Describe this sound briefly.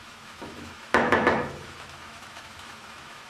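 Wooden spatula stirring chopped onions frying in a frying pan, knocking and scraping against the pan at uneven intervals.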